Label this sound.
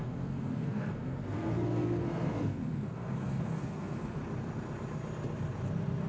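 backhoe loader engine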